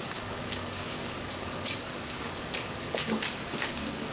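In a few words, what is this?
dog claws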